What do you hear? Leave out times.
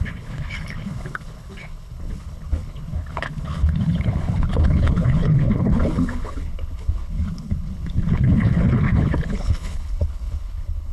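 Scuba diver breathing through a regulator, heard underwater.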